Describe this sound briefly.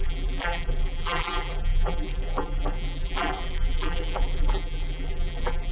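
Thin wooden rolling pin rolling samosa dough on a plastic cutting board, with irregular light clicks and knocks as the pin meets the board and the dough sheet is lifted and turned.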